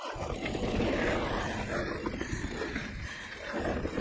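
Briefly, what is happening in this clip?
Mountain bike riding on dirt singletrack heard through a chest-mounted action camera: wind rumble on the microphone with tyre and trail noise.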